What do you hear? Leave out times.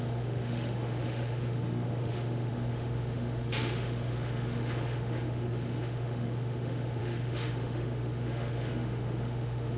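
Steady low hum with light metallic clinks and knocks scattered through it.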